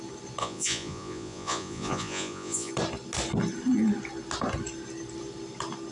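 Eating sounds: a fork clicking against a plastic food container as bites are taken, heard as scattered short sharp clicks, the loudest about three seconds in. A steady low hum runs underneath.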